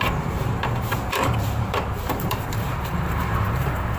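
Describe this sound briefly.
Scattered clicks and knocks of plastic parts and a screwdriver being worked on a washing machine's plastic control-panel housing, over a steady low hum.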